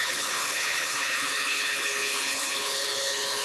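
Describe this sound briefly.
Power tool cutting into a sheet-steel firewall, running steadily with a high motor whine.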